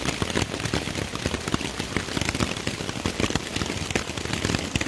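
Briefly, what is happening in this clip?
Rain falling on a tarp overhead, heard from underneath it: a steady, dense patter of many small drops hitting the fabric.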